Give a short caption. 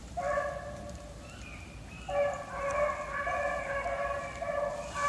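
A pack of beagles baying as they run a rabbit's scent trail, several drawn-out overlapping howls.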